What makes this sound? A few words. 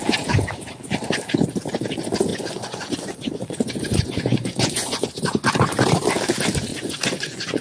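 dog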